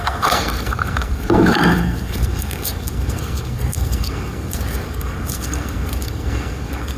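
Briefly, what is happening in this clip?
Clear slime being squeezed out of a thin plastic jar: scattered sharp clicks and crinkles from the plastic.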